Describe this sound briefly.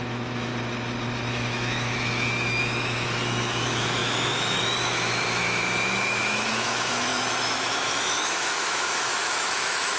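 Milwaukee 4204-1 electromagnetic drill press running with no load.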